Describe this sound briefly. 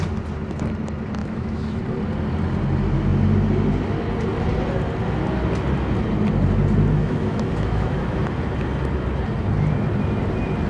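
Inside a moving Scania K230UB city bus: steady diesel engine drone and road noise. The engine note falls away as the bus eases off.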